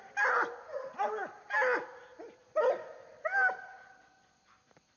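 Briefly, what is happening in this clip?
Walker coonhounds barking and bawling in quick succession, baying at a caged raccoon.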